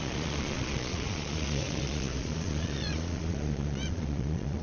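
Ocean surf washing onto a sandy beach with wind buffeting the microphone, a steady rushing noise, with a few short high chirps about three and four seconds in.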